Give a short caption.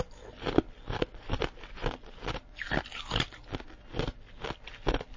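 Thin shell of ice being bitten and chewed close to a clip-on microphone: dense, irregular crunching and cracking.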